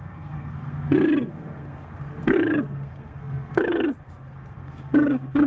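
Infant cooing in short, falling hoot-like sounds, spaced about a second apart and then four quicker ones near the end, over a steady low hum.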